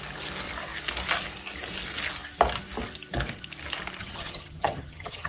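Wooden spatula stirring thick, sticky banana-jaggery halwa with cashews and almonds in a nonstick pan: soft scraping with a few light knocks against the pan, over a faint steady hum.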